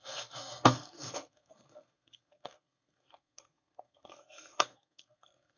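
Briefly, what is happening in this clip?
Plastic bag crinkling as a light-stand tripod is pulled out of it.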